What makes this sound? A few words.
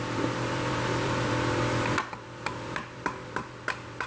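carburetor handling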